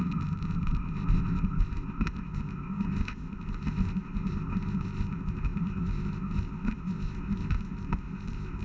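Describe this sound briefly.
Steady wind and road rumble picked up by a handlebar-mounted camera on a Fuji Newest 3.0 road bike riding along a paved street.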